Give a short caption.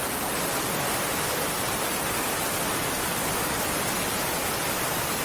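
Steady heavy rain and wind in pine trees during a storm, an even hiss that stays level throughout with no thunderclaps.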